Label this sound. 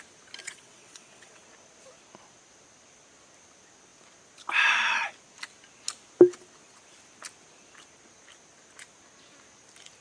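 person eating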